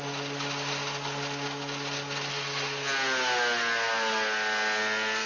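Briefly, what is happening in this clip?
Tool Shop 13-inch portable thickness planer running with a steady motor whine.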